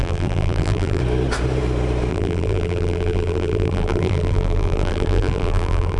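Motorcycle engine running at low road speed, heard from the rider's seat. Its note dips and then picks up again about four seconds in, then settles into a lower, steady beat.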